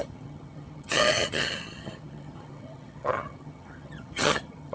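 A woman sobbing: about six short, sharp gasping breaths and sniffles, a few carrying a brief wavering crying tone.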